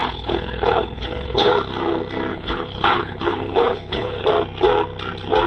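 JBL Boombox 3's racetrack subwoofer driver, removed from its housing, playing a bass test track in its low-frequency mode at full volume, the cone making large excursions. A loud, rhythmic pulsing bass beat with a rough, growling edge.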